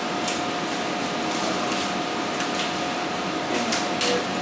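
Paper template crinkling and scraping in several brief rustles as it is handled and eased down from a ceiling, over a steady room hum with a constant tone.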